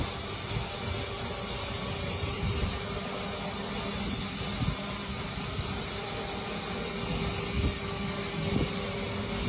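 CNC router spindle cutting into a clamped wooden board: a steady, even hiss of cutting with a faint constant tone beneath it.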